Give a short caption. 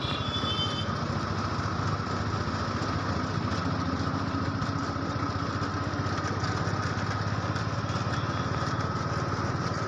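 Auto-rickshaw's small engine running steadily while the vehicle drives through traffic, heard from inside the cab. A few short high tones break in now and then.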